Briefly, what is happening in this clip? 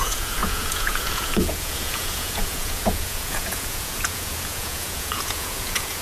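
Low rumble of wind on the microphone and water against a fishing boat's hull, with a few light clicks and knocks as a small largemouth bass is handled.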